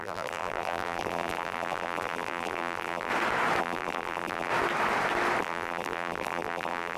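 Audience applauding in an auditorium: dense clapping that builds up within the first second and then holds steady.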